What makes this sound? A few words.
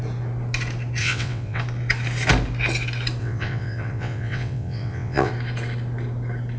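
wires and housing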